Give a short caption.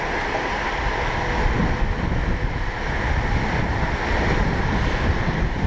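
Sportfishing boat running at speed on open sea: engine drone and the rush of the wake, with wind buffeting the microphone.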